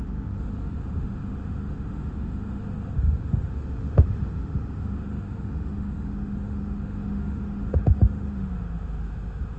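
Gusty storm wind rumbling, heard from inside a car, under a steady low hum that stops about eight and a half seconds in. A few soft thumps and a sharp click come around three and a half to four and a half seconds in, and a quick run of three thumps comes just before the hum ends.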